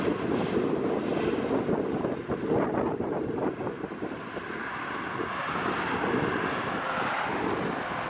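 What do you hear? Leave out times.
Highway traffic passing below: a continuous rush of tyre and engine noise from cars and trucks, swelling and easing as vehicles go by.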